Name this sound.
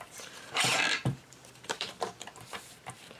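paper trimmer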